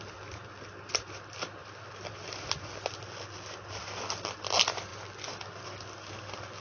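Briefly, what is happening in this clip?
Parcel packaging being handled and torn open by hand: scattered crinkles and small rips.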